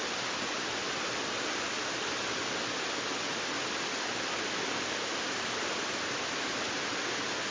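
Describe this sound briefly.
Waterfall rushing steadily, a constant even wash of falling water.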